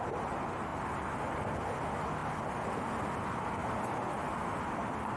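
Steady hum of car traffic on the bridge roadway beneath the pedestrian walkway, with two short sharp sounds just after the start.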